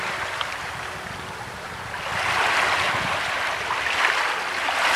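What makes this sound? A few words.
waves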